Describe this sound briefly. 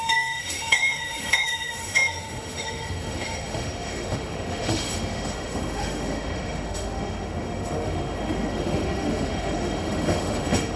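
Amtrak Downeaster passenger train rolling into the station.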